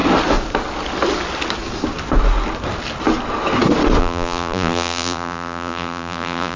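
A cardboard box and its packing being handled while a headlight is taken out: scattered knocks and rustles, the loudest about three and a half seconds in, with a brief swish a second later.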